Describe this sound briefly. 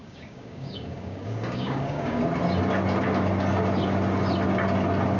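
Metal shaper starting up.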